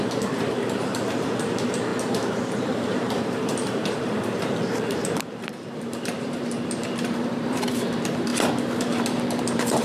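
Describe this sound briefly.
Handling noise from a plastic airsoft pistol held in the hand: scattered clicks and knocks.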